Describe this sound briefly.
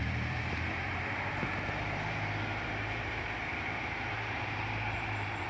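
Engine of a small diesel rail vehicle starting up.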